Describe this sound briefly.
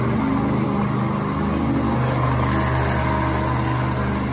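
Monster truck's supercharged V8 revving hard, the pitch rising and falling as the driver works the throttle through spins and two-wheel tricks.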